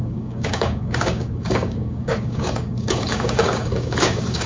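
Plastic fishing-lure packaging being handled: irregular short crinkles and clicks, sparse at first and coming faster in the second half.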